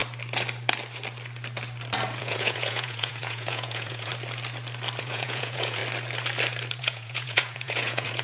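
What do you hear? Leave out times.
Thin plastic bag crinkling and rustling as it is cut open and hands dig into it, with many small sharp crackles, over a steady low hum.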